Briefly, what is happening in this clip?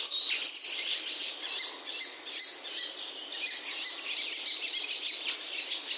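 A dense chorus of small songbirds: many overlapping quick chirps, trills and whistled notes, steady throughout with no pause.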